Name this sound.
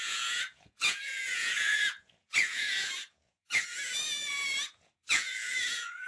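dog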